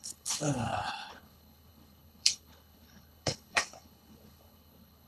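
A man's short throaty sound, dropping in pitch, about half a second in, then three sharp crackles of newspaper packing being handled as he unwraps a package.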